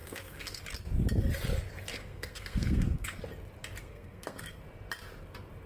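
Metal spatula scraping and clinking against a steel wok while razor clams in sauce are stirred over low heat, with a light sizzle underneath. Two dull low thuds come about a second and a half and two and a half seconds in.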